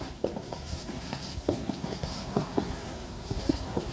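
Marker pen writing on a whiteboard: faint, irregular light taps and squeaky strokes of the felt tip as characters are written.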